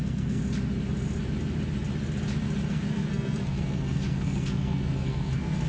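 Toyota Tundra pickup's engine idling steadily through a Black Widow aftermarket exhaust, heard at the tailpipe: an even, low growl.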